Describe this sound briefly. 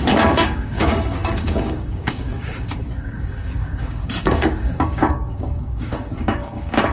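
Irregular metallic clinks and clatter of steel side-step mounting brackets being handled.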